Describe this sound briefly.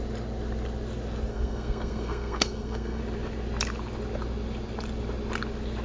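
Close-up chewing and biting of a crisp, toasted Oaxaca-cheese taco shell filled with steak and guacamole, with scattered short crunches. A steady low hum runs underneath.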